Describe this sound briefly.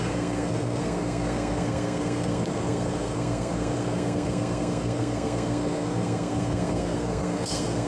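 The outdoor unit of a 5-ton ductable air conditioner runs with a steady hum while it is being charged with R22 refrigerant.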